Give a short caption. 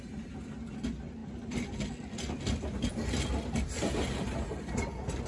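Pittsburgh streetcar PRT car 4398 approaching and passing close by, its steel wheels clicking and knocking over the track, the rumble growing steadily louder.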